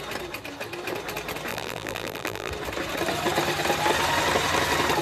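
Privileg Nova electric sewing machine running, stitching a buttonhole with a rapid even needle rhythm. About halfway through it speeds up, the motor whine rising and getting louder, then it stops abruptly near the end.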